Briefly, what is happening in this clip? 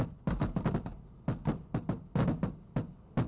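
A dense barrage of fireworks fired at close range from mortar tubes: dozens of sharp bangs from shells launching and bursting in rapid succession.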